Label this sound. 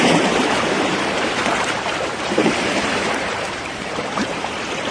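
ocean waves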